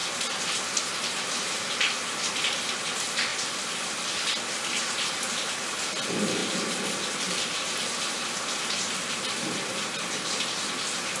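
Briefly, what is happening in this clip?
Rainstorm: steady rain hissing, with many close drops ticking throughout.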